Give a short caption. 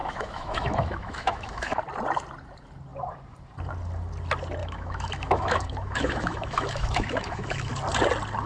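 Kayak paddle strokes dipping and splashing in calm river water, with water trickling off the blades between strokes, at an irregular pace. A low rumble runs underneath.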